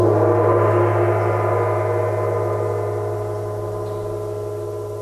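A single stroke on a deep gong or similar large struck metal instrument, a low ringing note with many overtones that slowly fades away.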